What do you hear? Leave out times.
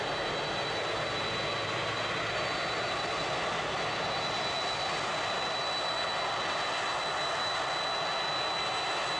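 Boeing 767-300ER's twin General Electric CF6-80C2 turbofans at taxi power.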